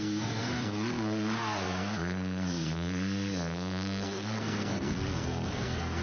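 Motocross dirt bike engine revving hard, cutting in abruptly just after the start, its pitch repeatedly rising and falling as the throttle is opened and chopped.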